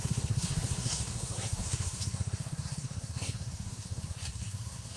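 A small engine running at a steady low idle, its low rumble pulsing rapidly and evenly, with a few faint, brief high-pitched sounds over it.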